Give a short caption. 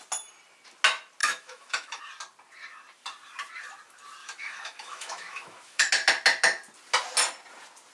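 Spoon clinking against ceramic coffee mugs while coffee is made and stirred: scattered clinks and knocks.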